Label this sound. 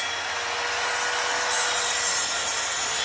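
miter saw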